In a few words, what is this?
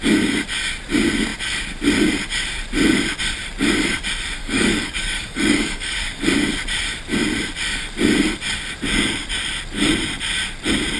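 breathing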